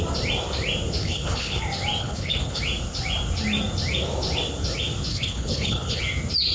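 Rhythmic high-pitched chirping from a calling animal, about three to four short chirps a second alternating between two pitches, louder near the end, over a low steady outdoor background noise.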